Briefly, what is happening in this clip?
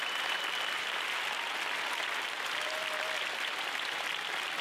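Large audience applauding, dense and steady.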